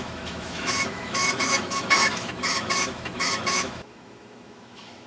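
Lottery terminal's ticket printer printing a lottery ticket, running in a rapid series of short stop-start bursts with a whining tone. It stops about four seconds in.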